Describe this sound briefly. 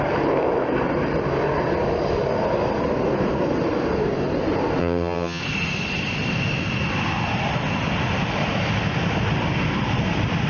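Fighter jet engines running at takeoff power: a continuous jet engine sound as a Eurofighter Typhoon takes off.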